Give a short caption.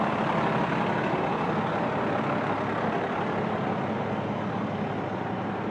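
Diesel engine of an FDNY tower ladder fire truck idling steadily up close, a low even hum under a broad rushing noise.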